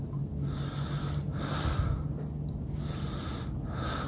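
A person breathing close to the microphone: four breaths in quick succession, about a second apart, over a steady low hum.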